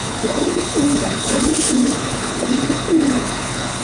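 Domestic pigeons cooing, faint and repeated, the coos overlapping one after another. A few sharp clicks come near the end.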